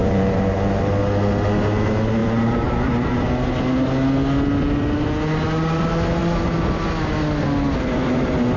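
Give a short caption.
Onboard sound of a Rotax two-stroke kart engine at racing speed.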